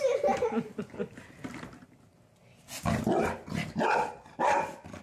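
Golden retriever barking at a toy, about five sharp barks roughly half a second apart in the second half, after a quieter stretch of lower sounds.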